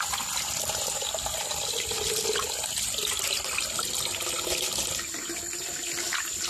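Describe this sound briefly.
Water running and trickling steadily, as from a tap or spout, with a few brief knocks.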